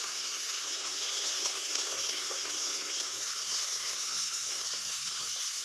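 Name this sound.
frying chicken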